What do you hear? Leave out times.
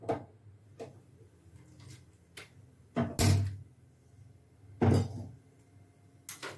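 A few scattered knocks and clunks of a steel pot being handled and set down on the grate of a gas stove burner.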